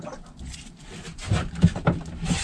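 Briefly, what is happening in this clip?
Rustling and scattered small clicks as heavy battery cables and their metal ring lugs are handled and knocked against battery terminals.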